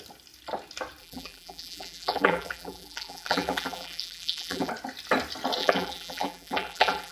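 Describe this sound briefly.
Steel spoon scraping and knocking against a small frying pan as onion slices, green chillies and curry leaves are stirred in oil, over a light sizzle.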